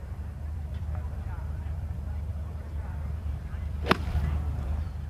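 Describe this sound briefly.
A golf iron strikes the ball out of a sand fairway bunker.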